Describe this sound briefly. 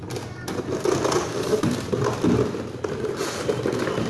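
Cardboard packaging being handled: an inner box scraping and rustling as it is worked up out of a snug outer cardboard box.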